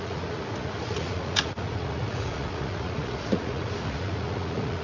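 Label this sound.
hose clamp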